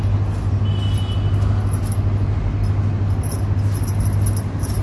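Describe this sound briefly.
Bangles on the wrists jingling lightly in short, repeated clusters as the hands massage a baby. Under them runs a steady low hum.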